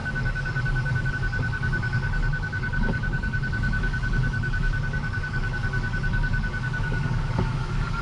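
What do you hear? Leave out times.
Glider's audio variometer beeping steadily in a climb.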